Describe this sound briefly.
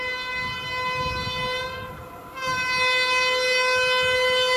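WAP-7 electric locomotive sounding its air horn as it approaches, a steady single note in long blasts.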